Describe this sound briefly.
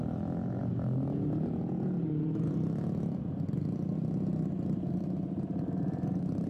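Modified, lowered cars and small motorcycles pulling away one after another at low speed, their engines and exhausts running with revs rising and falling.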